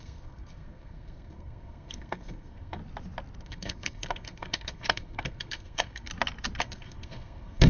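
Quick, irregular clicking and rattling of a boat deck hatch's plastic latch knob and hinge hardware being worked by hand, followed by one louder thump near the end.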